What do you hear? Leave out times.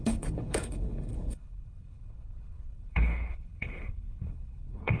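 A table tennis ball bouncing and rolling on concrete and tapping against a plastic water bottle: several sharp clicks and taps.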